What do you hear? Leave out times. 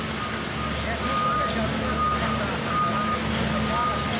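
Doosan wheeled excavator's diesel engine running, its engine note shifting, with the travel alarm beeping at a steady repeating rate as the machine drives.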